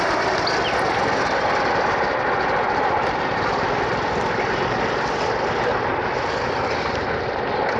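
Diesel-hauled express train running away along the track, a steady rumble of wheels on rail and engine that slowly fades as it recedes.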